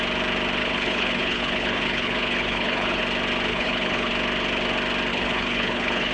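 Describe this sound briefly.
Film projector running steadily, a continuous mechanical whirr with a constant hum.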